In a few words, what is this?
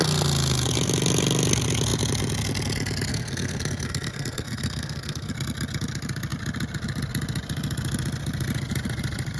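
motorcycle engine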